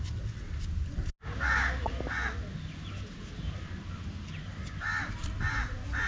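Crow cawing: two harsh caws about one and a half seconds in, then three evenly spaced caws near the end, over a low steady rumble.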